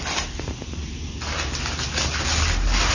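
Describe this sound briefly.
Two tabby cats play-fighting.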